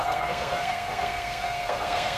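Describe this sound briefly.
Level-crossing warning bell ringing in a steady repeated tone as a TDE10 diesel locomotive approaches on its own.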